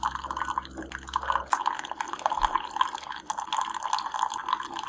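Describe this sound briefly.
Keurig K-Slim single-serve coffee maker brewing an 8-ounce cup, coffee pouring and dripping into a mug.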